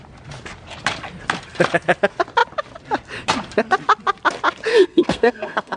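Several young men's voices laughing and chattering in short bursts, several a second, with short sharp clicks among them.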